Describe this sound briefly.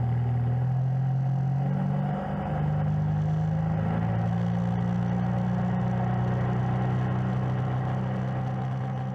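Outboard engines of several small inflatable motorboats running past together in convoy, a few engine tones at once that shift in pitch.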